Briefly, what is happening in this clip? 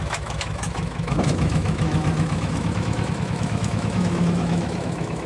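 Ursus C-330 tractor's two-cylinder diesel engine running, heard from inside the cab.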